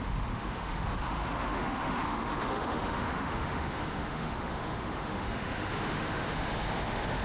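Road traffic noise from the street alongside, with one vehicle passing close by, swelling and fading about one and a half to two and a half seconds in.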